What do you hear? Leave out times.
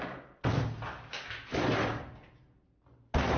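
A wooden door being kicked in from outside.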